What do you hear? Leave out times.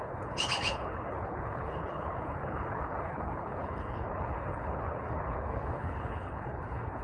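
A bird calling.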